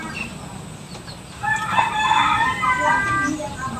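A rooster crowing faintly once, a single call of about two seconds starting about one and a half seconds in, after a brief fainter call at the start.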